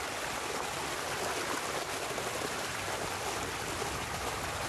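Steady rush of water from a small waterfall, splashing over a muddy toy truck held in the flow by hand to wash off the mud.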